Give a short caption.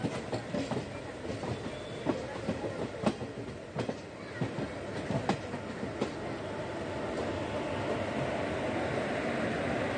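Indian Railways express passenger coach rolling through a rail yard, heard from an open coach window.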